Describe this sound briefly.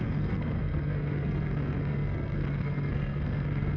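Race car's engine heard from a camera mounted on the car, loud over a heavy rumble.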